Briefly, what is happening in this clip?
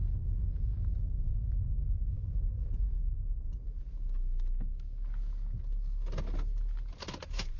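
Low, steady road and engine rumble inside a moving Acura sedan's cabin.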